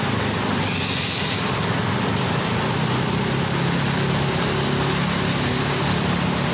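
Steady low rumble with a faint hum underneath, and a short high hiss about a second in.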